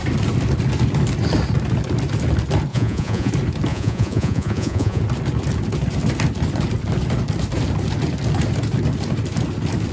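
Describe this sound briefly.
Flock of young pigeons feeding, many beaks pecking grain off a hard floor in a dense pattering like rain, over a low steady rumble.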